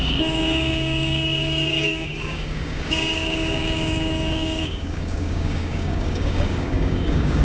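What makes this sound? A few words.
car horn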